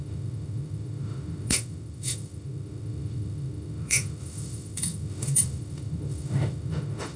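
Toenail nippers snipping through a toenail: two sharp clicks about two and a half seconds apart, then a few softer snips.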